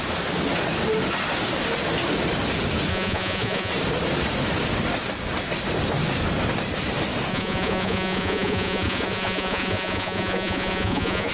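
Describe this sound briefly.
Freight train cars rolling past close by: a steady, loud rumble and clatter of steel wheels on the rails, with clickety-clack over the rail joints.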